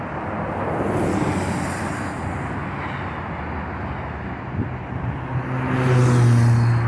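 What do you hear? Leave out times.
Highway traffic passing close by.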